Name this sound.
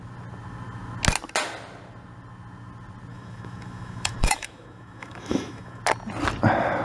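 air pistol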